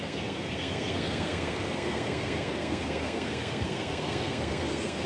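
Steady rushing of flowing river water, an even noise with no change, and a few faint high chirps near the start.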